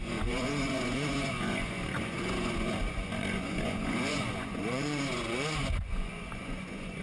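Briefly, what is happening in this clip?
Dirt bike engine heard close up from the rider's helmet, revving up and down continuously as it is ridden hard over a rough trail. Sharp knocks from the bike hitting bumps come through now and then.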